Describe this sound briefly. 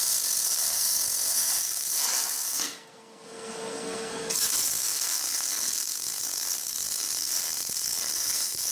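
MIG welding arc crackling on steel in four long runs.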